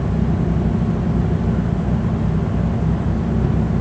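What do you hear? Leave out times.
Many car engines idling together in a queue, a steady, unchanging low sound.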